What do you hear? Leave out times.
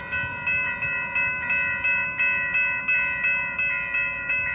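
Level-crossing warning bells ringing in a fast, steady repeating pattern while the gates are down.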